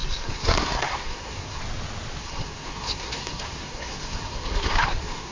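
Birds bathing at a backyard birdbath, with two short rustling bursts of fluttering in the water about four seconds apart. A few faint high chirps come in between.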